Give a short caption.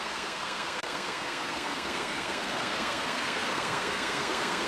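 Ancaster Creek rushing and splashing over rocks below Sherman Falls, a steady noise of running water.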